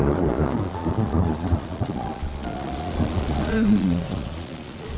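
Thunder rumbling during a thunderstorm over steady rain falling on surfaces, easing off a little near the end.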